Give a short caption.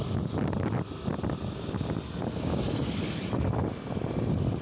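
Steady engine and wind noise from a moving vehicle travelling along a road.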